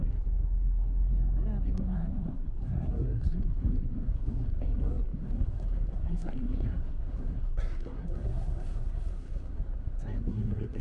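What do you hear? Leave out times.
Steady low rumble of a moving coach bus heard from inside its cabin, with a man's voice talking over it.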